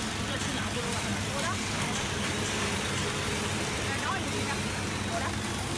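Stainless-steel bowl-cutter vegetable chopper running steadily: a constant motor hum with the spinning bowl and blades churning finely chopped vegetables.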